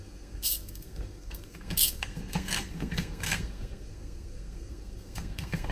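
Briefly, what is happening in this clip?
Small plastic clicks and scrapes as fingers handle a 1/64-scale micro RC crawler.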